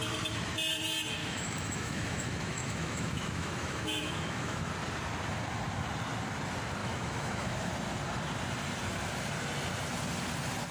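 Steady city street traffic noise from passing cars and motorcycles, with short vehicle horn toots about half a second in and again around four seconds in.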